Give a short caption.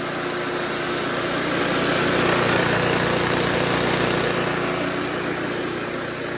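Briggs & Stratton single-cylinder lawn mower engine running steadily on a makeshift fuel of motor oil, diesel and automatic transmission fluid dosed with Sea Foam.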